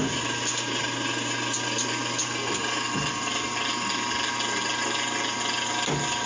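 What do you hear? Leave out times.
Hardinge DV-59 turret lathe running with a steady hum while its metal levers and turret are worked by hand, giving sharp clicks and clunks.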